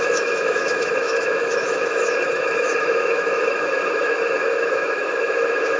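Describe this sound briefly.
Live-steam model boiler and Maxwell Hemmens Max 11 steam engine running at low pressure (about 30 psi), giving a steady hiss and hum that the owner calls quite loud.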